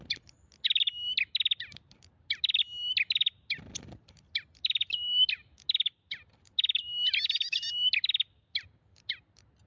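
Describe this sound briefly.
Prenjak calling rapidly and almost without pause.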